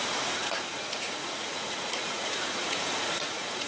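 Steady outdoor hiss with a few sharp clicks, about three in four seconds, as a tire on its rim is handled on concrete.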